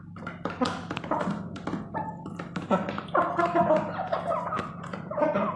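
Chickens clucking, with a longer drawn-out call about three seconds in and another near the end, among a few short clicks.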